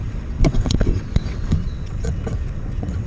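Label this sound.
outdoor ambience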